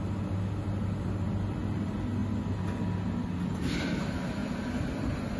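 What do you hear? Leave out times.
Steady electrical and mechanical hum of running factory machinery, low and even throughout.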